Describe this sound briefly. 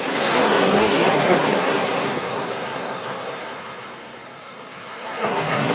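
Sea surf breaking onto a pebble beach.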